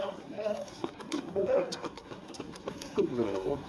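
Metal spoon and chopsticks clinking against bowls of soup as people eat: a few sharp, short clinks. Quieter voices talking underneath.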